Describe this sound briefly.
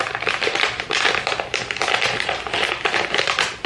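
Food packaging crinkling and rustling as it is handled: a few faint clicks.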